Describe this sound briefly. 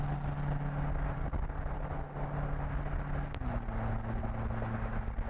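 Corvette V8 through its stock NPP exhaust, running steadily under way.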